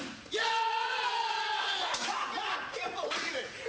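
A single sharp smack as a martial-arts kick lands on a target held by a partner, followed about half a second later by a man's long, held shout and then shorter exclamations.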